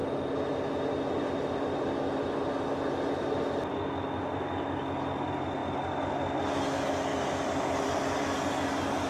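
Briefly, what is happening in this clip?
Train standing at a station platform with an engine idling in a steady hum.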